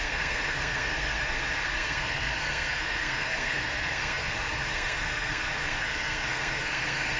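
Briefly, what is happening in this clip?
Electric hot air gun running steadily, a constant airy rush from its fan and nozzle as it shrinks red heat-shrink tubing over a crimped cable terminal.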